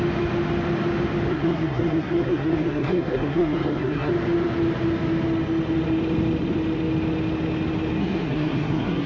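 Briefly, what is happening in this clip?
Motorcycle engine running at a steady cruise over a constant rush of wind and road noise.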